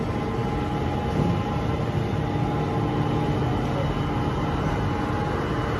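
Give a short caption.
Steady drone of a billet heating furnace line running.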